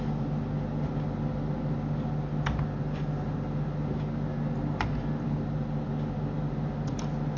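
A handful of sharp, isolated clicks from a computer mouse and keyboard over a steady low electrical hum.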